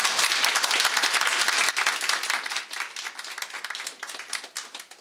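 Audience applauding, the clapping thinning out and fading away over the last couple of seconds.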